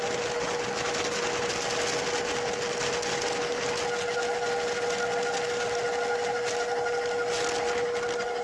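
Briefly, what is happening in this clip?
Electric stand mixer running steadily with its paddle attachment creaming butter, a steady motor whine.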